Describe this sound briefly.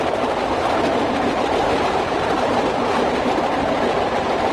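Metre-gauge passenger train running, heard from the driver's cab.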